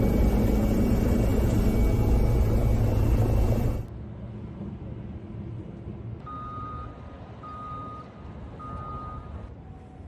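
Loud, steady helicopter engine and rotor noise, heard from on board, which cuts off abruptly about four seconds in. Then quieter outdoor ambience, with a vehicle's reversing alarm beeping three times about a second apart.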